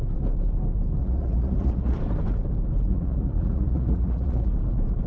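Vehicle driving along a dirt road: a loud, steady low rumble of engine, tyres and road noise.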